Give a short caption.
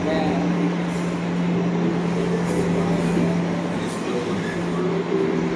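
City street background noise with a steady low hum and distant, indistinct voices.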